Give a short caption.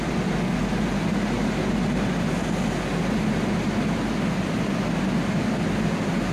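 Metro train at a station platform.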